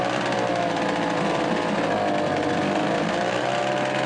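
Restored British Seagull two-stroke outboard motor running in a bin of water for a test run, its speed wavering a little up and down.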